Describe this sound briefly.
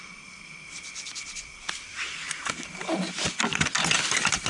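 Metal camping cookware being handled on a camp table: a pot, its lid and a mug clink, rattle and scrape in a quick run of knocks.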